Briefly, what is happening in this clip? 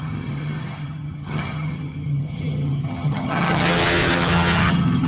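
Dirt bike engine revving up and falling off again and again as the bike is ridden around a motocross track, its pitch rising and dropping with each burst of throttle.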